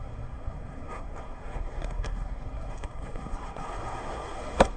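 A small blade cutting through the label seal on a cardboard box: faint scratches and light clicks, a soft scraping stretch about four seconds in, and a sharp click near the end, over a low steady hum.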